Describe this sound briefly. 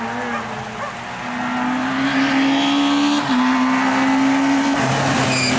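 Rally car engine at full throttle as the car approaches, pitch climbing.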